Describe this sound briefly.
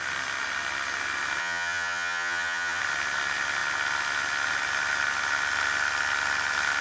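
Challenger II ultralight's pusher engine running steadily at power through takeoff from snow, heard from a wing-mounted camera with wind hiss over it.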